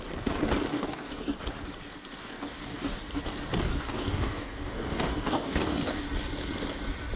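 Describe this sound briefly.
Mountain bike rolling down a rough dirt singletrack: tyre noise with frequent knocks and rattles from the bike over bumps and rocks, over a steady hum.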